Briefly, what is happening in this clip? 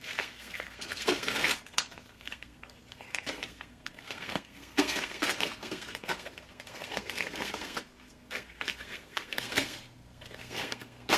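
Clear plastic sealing bags crinkling and rustling as homemade granola is scooped into them, the clusters crunching and rattling, in irregular bursts of handling noise.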